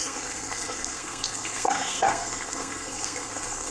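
Pieces of fried fish dropped by hand into a boiling curry in a metal kadai, giving a few short splashes and knocks about two seconds in, the last and loudest a sharp one. A faint bubbling hiss from the simmering gravy runs underneath.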